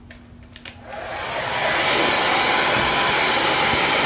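Handheld blow dryer, switched on after a couple of faint clicks, its fan spinning up over about a second and then running steadily, blowing on freshly applied chalk paste to dry it.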